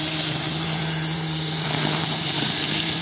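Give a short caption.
Husqvarna 535 iFR battery brushcutter's electric motor running at a steady speed with a constant whine.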